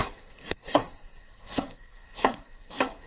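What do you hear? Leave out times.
Knife chopping raw lamb on a wooden cutting board.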